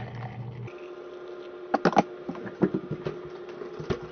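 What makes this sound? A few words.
kitchen handling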